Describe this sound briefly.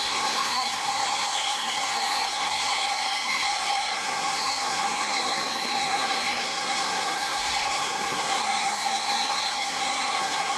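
Container freight wagons running past at speed close by: a loud, steady rush of steel wheels on rail, with a whine of several steady tones over it.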